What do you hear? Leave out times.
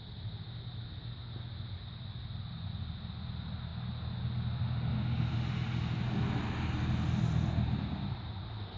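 A car passes by.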